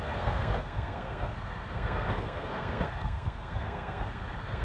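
Distant helicopter hovering, its rotor giving a low, rapid beat, with wind on the microphone.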